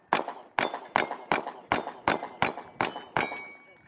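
Rapid pistol fire, about nine shots at two to three a second, with steel targets ringing after the hits. The firing stops about three seconds in.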